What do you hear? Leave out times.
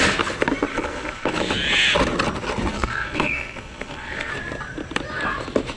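A cardboard box being handled, with a few sharp taps and clicks from the packaging, and birds calling now and then in the background.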